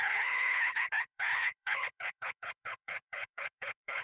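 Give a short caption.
Junglefowl hen calling, the mating call used as a lure to draw in cocks.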